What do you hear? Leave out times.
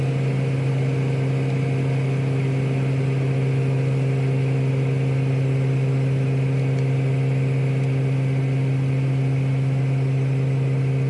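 Steady cabin drone of a turboprop airliner in flight: a strong low propeller hum with a few fainter higher tones over a rush of air, heard inside the cabin beside the engine.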